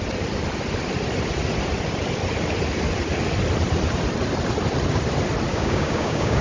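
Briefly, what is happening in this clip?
Small mountain-stream waterfall pouring white water over rock ledges into a pool.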